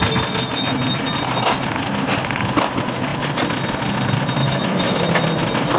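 Jeweler's bench work on gold earrings set in shellac: a few separate sharp clicks and taps, three in the middle about a second apart and another near the end, over a steady low hum.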